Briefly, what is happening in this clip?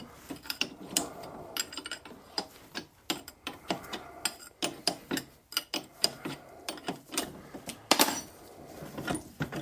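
Steam waggon regulator valve assembly being dismantled by hand with a spanner: irregular metal clinks, knocks and scraping as the tool and parts are worked and moved.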